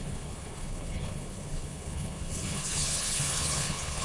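Hot water poured into a pan of fried masala paste, hissing loudly as it hits the hot spices, starting about two and a half seconds in, over a steady low hum.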